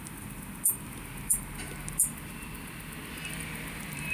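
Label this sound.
watch parts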